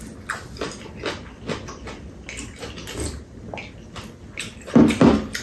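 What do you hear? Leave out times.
Close mouth sounds of people eating spaghetti: chewing, slurping and wet lip smacks.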